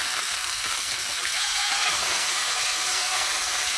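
Food sizzling and frying in hot oil: a steady, even hiss.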